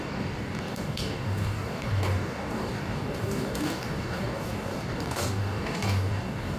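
Steady low hiss and hum with a few sharp small clicks and taps, the loudest about five and a half seconds in.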